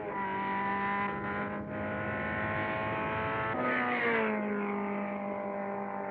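Lotus 23 sports racing car engine running hard at high revs. Its note drops in pitch at the start and settles. About four seconds in it rises briefly and falls again as the car goes by.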